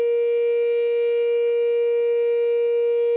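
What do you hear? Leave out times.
Sentry 3V8 outdoor warning siren sounding its steady alert signal, holding one pitch.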